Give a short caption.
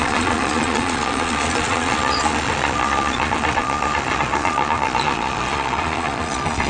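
Heavy diesel earthmoving machinery, a bulldozer with dump trucks, running steadily under load with a deep engine drone and mechanical clatter.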